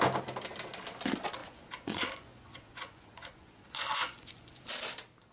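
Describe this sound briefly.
Metal transmission parts clicking and clinking as they are handled on a workbench, with a few louder metallic clatters spread through.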